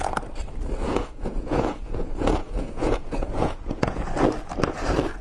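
Shaved ice crunched and chewed in the mouth, a crunch about every half second, with a metal spoon scraping and digging through more of the ice in a glass tray.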